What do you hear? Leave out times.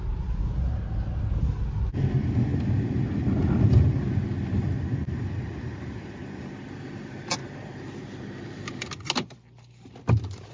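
Inside a moving car.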